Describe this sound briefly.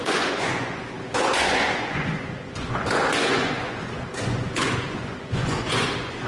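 Squash rally.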